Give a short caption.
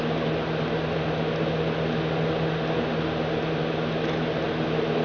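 A steady mechanical hum at a constant pitch.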